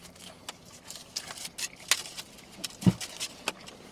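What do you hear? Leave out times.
Close-up eating sounds.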